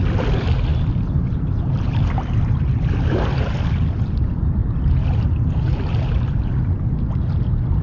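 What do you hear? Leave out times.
Fast river current rushing steadily, with a low rumble underneath.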